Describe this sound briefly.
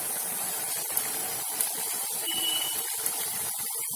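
Sabudana pakoras deep-frying in a kadai of oil: a steady sizzle with a few sharp pops.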